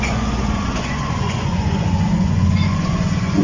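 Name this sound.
engine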